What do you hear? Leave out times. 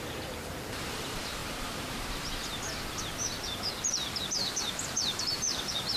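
Steady outdoor background hiss.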